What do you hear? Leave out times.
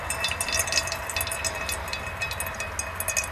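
Water from a shallow fen pool being scooped into a container.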